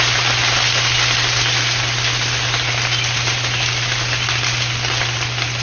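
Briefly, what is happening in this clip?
Steady rain dripping and pattering, made up of many small irregular drop ticks, over a steady low hum.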